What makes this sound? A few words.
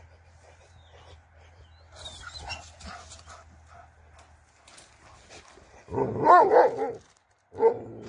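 dog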